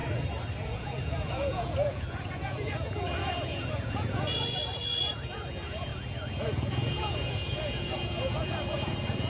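Street demonstration: many crowd voices at once over the steady running of motorcycle and vehicle engines, with a short high tone about four and a half seconds in.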